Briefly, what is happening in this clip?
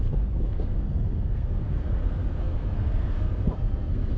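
Car driving on an unplowed, snow-covered street: a steady low rumble of tyres on packed snow. A few brief clicks cut through it.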